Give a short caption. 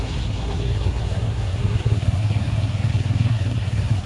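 A motor vehicle's engine running steadily, a deep drone with a fast, even firing pulse.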